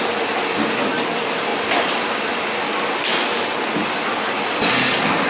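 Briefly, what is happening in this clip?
Mango-shape pouch filling machine running with a steady hum, broken by four sharp clacks at uneven intervals, the third the loudest.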